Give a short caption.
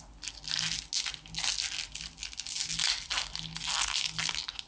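A lollipop's plastic wrapper being peeled and torn off by hand.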